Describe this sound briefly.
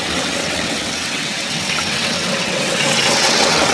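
LEGO Maersk train 10219 running on plastic LEGO track, driven by a Power Functions train motor.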